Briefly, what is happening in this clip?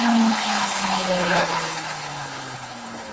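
Router with a 3/8-inch flush trim bit, mounted in a router table, winding down after being switched off.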